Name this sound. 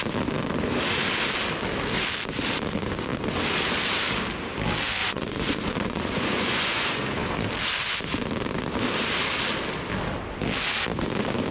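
fireworks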